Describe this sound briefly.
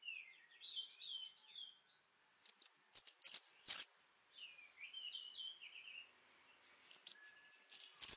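Orange-headed thrush singing.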